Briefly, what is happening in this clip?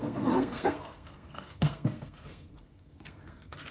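Unboxing handling noises: a cardboard gift box being opened.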